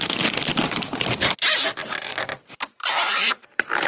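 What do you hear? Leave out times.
Cable and wiring being handled under a vehicle.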